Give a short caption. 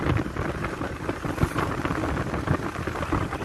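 Wind rushing over the microphone with the motorcycle's road and engine noise while riding at speed.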